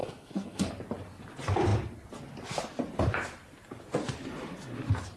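Chairs being moved as several men sit down: a few irregular wooden knocks and scrapes.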